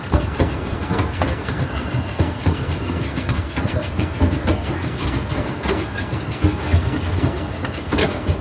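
Amusement-park train rolling along its track, heard from an open passenger car: a steady low rumble with irregular clacks and rattles from the wheels and car, and a sharper knock near the end.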